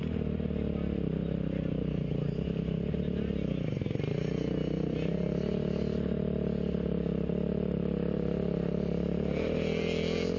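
Motocross bike's engine heard close up from a helmet-mounted camera, running at a low, steady speed; the revs drop and pick back up about four seconds in.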